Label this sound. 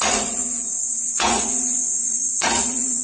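hammer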